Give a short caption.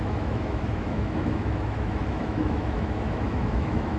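Toei Shinjuku Line subway train running, heard from inside the carriage: a steady rumble of wheels on rail and running noise.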